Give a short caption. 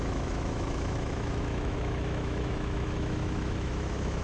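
Sodi RT8 kart's single-cylinder four-stroke engine heard onboard at racing speed, its note rising and falling as it accelerates down the straights and lifts for the corners, over a heavy rumble of wind on the microphone.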